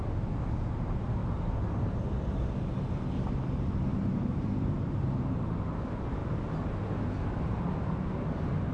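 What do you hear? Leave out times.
Road traffic heard from a moving bicycle: a steady low rumble of road and wind noise.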